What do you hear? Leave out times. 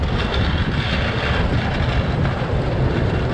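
Steady wind rumble on the microphone of a camera carried by a moving inline skater, mixed with the roll of skate wheels on asphalt.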